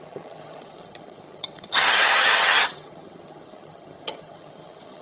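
Cordless power tool run in one short burst of about a second, about two seconds in, with a few light handling clicks around it.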